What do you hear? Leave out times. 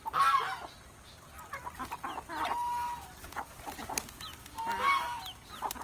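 Flock of chickens clucking and calling as they feed, with many short calls overlapping.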